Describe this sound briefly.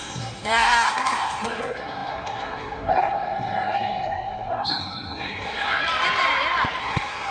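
Basketball game sounds on an indoor hardwood court: sneakers squeaking, the ball bouncing and spectators' voices in a large gym.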